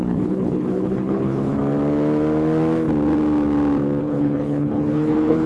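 Motorcycle engine under way, its pitch climbing slowly as the bike gathers speed, then dropping at a gear change about two and a half seconds in and again near the end.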